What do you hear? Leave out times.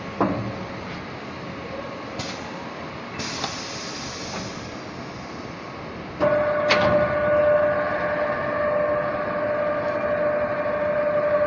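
Multi-spindle drilling machine drilling holes in a steel light-pole tube.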